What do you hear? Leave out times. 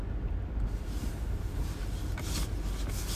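Car interior noise while driving slowly: a steady low rumble of engine and tyres heard from inside the cabin.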